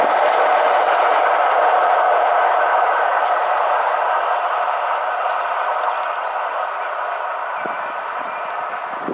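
Class 47 diesel-hauled passenger train running away round a curve, its engine and wheel noise fading steadily. A thin, steady high whine runs on above it.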